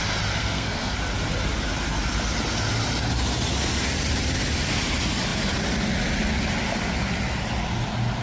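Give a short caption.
A car passing on a wet street.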